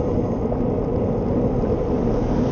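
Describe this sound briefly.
Steady wind buffeting and road-tyre noise picked up by a handlebar-mounted GoPro Hero Session on a moving road bike.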